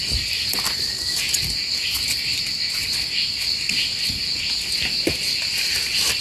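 Steady high-pitched insect drone, with a few faint clicks and scrapes as a knife cuts mushroom stems from the soil.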